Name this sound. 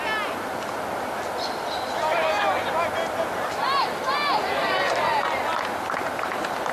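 voices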